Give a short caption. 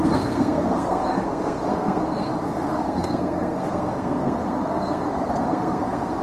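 Tyne and Wear Metro train running at speed, heard from inside the car.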